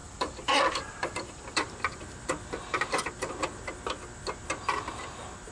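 Irregular light plastic clicks and taps from an AC disconnect box as its pull-out block and cover are handled and fitted back in, with a brief scrape about half a second in.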